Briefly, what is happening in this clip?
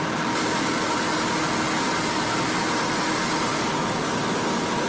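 Cessna 172's upgraded 180-horsepower four-cylinder piston engine and propeller droning steadily in flight, heard loud inside the cabin.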